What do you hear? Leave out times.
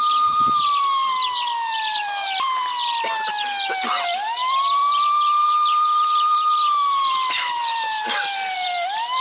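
A siren wailing.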